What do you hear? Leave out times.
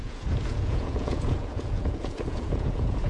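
Wind buffeting a GoPro action camera's microphone while a mountain bike rolls over a rough dirt singletrack, giving a steady deep rumble mixed with tyre noise.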